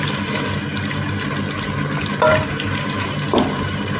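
Chicken, hotdog and tomato frying in soy sauce in a pan with a steady sizzle. A wooden spatula knocks against the pan twice, each knock ringing briefly.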